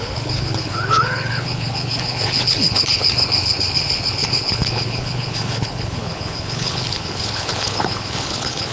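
An insect shrilling steadily in a high, rapidly pulsing tone, with a few sharp clicks and knocks, the loudest about four and a half seconds in.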